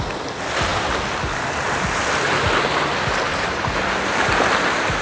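Choppy sea waves washing against shore rocks in a strong wind, swelling about half a second in and easing off near the end, with wind buffeting the microphone.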